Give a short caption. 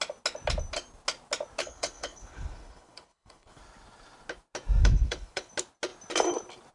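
A soft-faced mallet tapping a shaft to drive it out of a David Brown 990 tractor's Selectamatic gearbox casing.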